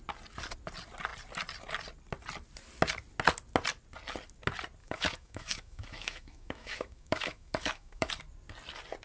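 A silicone spatula stirring and scooping thick cream in a bowl, making irregular wet, sticky clicks about two or three times a second.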